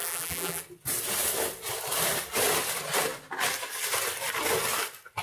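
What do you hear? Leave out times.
Aluminium foil crinkling and rustling as it is folded and pressed by hand around a rolled pork roast, in a run of bursts with a few short pauses.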